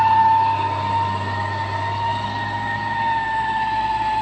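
Diesel tanker truck pulling up a climb: a steady engine drone with a strong, steady high-pitched whine above it that falls very slightly in pitch.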